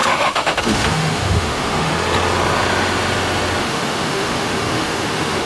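A 2005 Lexus IS300's 3.0-litre straight-six engine cranks for under a second, catches, and then idles steadily, fading near the end. It is being run right after an oil change to work the air out and fill the new filter, after which the oil level drops and needs topping up.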